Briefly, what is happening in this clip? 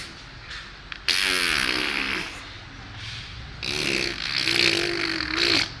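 A baby's vocal noises made with its fingers in its mouth: three breathy bursts, each carrying a hum-like pitch, with short pauses between.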